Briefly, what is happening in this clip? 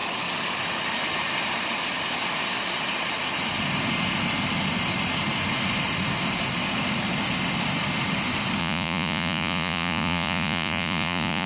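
Medical helicopter idling on the ground with its turbine running and rotors turning: a steady engine and rotor noise.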